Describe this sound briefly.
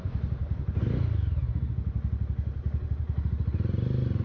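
Mahindra Mojo's 295 cc single-cylinder engine and exhaust heard from the riding seat.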